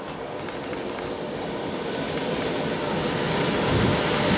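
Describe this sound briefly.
Class 86 AC electric locomotive running light (no train behind it) as it passes: a steady rumble of wheels on rails with a steady electric hum.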